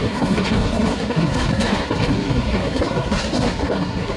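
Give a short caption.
Tokyu 2020 series electric commuter train running past, its wheels clacking over rail joints and points over a steady rumble.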